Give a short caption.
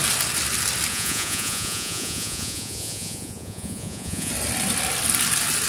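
Motorised Lego train running on plastic track, its motor whirring and wheels rattling over the track joints.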